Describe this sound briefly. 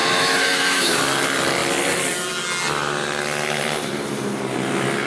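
Several racing pitbikes and Ohvale minibikes lapping past, their small single-cylinder four-stroke engines revving hard in overlapping notes that repeatedly climb and drop back.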